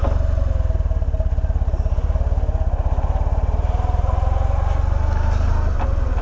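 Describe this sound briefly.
BMW R1200C's boxer twin engine running as the motorcycle rides away, with a low, even pulsing rumble.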